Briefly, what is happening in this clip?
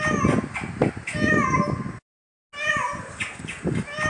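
A cat meowing again and again, each meow a falling cry, over a man's talking.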